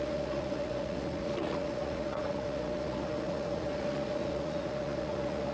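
A steady machine hum carrying one constant mid-pitched tone, with two short light knocks about one and a half seconds in, less than a second apart.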